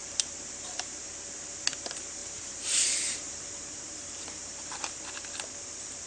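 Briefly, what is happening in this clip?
Sharp metal clicks and taps from hand work on a piston air compressor, with the piston being worked into its cylinder with a screwdriver.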